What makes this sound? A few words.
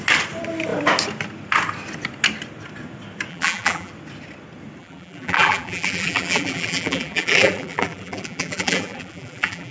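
power cable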